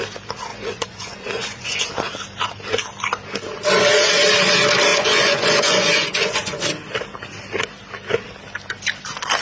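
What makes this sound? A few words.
spoon scraping frost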